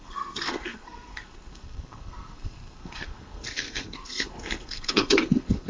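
A dog making short, faint sounds, which grow busier and louder in the last second or two.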